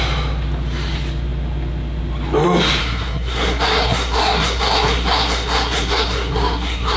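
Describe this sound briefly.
A lifter's sharp, forceful breaths as he braces under a loaded squat bar.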